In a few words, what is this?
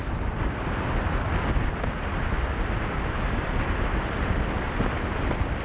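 motorcycle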